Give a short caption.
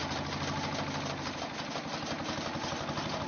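Small single-cylinder stationary diesel engine of about 14 hp running steadily with a fast knocking beat, belt-driving a chaff cutter whose flywheel blades chop green fodder.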